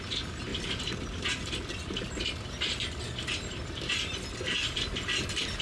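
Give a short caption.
Construction site ambience.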